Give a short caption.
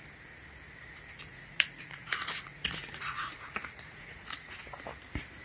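Sanding sponge rubbing over a foam shoe's scratched strip in short, irregular scratchy strokes, wet-sanding the scuffs down.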